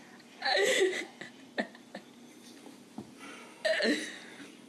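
Two short vocal sounds from a person, about three seconds apart, with a low background between them.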